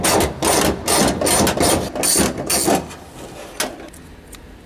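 Ratchet wrench worked in quick back-and-forth strokes, a few clicking rasps a second, undoing the mounting of a flight-control cable pulley inside an aircraft fuselage. The ratcheting stops about three seconds in, leaving only a few faint clicks.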